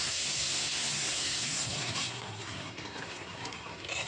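Steady rush of running water, like a kitchen tap, that stops about two seconds in, leaving faint small clicks.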